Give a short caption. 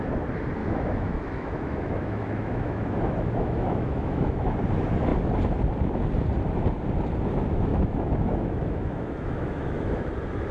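Wind rushing over the microphone of a camera mounted outside a moving Lincoln Mark VIII, mixed with road and tyre noise and a low engine hum.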